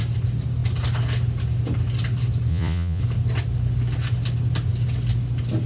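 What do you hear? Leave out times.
Light handling noise: many small clicks and rustles of hands working close to the microphone, over a steady low hum.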